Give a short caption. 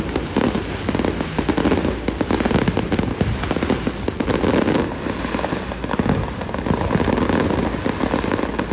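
Fireworks display: a dense, continuous barrage of many rapid, overlapping bangs.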